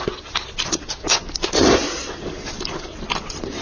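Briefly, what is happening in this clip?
Close eating sounds: irregular crisp crunching bites and chewing of a peeled bamboo shoot, mixed with slurps of noodles.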